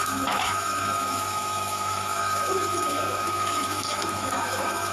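Oil sizzling under a stuffed paratha cooking on a hot tawa, a steady hiss with one small click about half a second in.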